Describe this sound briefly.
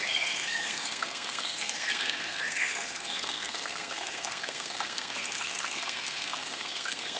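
Water trickling steadily.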